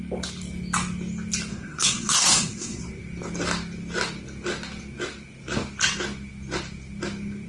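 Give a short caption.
Close-up eating sounds: a person chewing a mouthful of fried instant noodles, many small wet clicks and crunches at an irregular pace.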